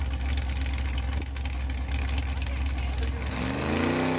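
Ultra4 rock-racing car's engine running at low revs with a deep steady drone, then revved up and back down twice from about three and a half seconds in as it crawls over boulders.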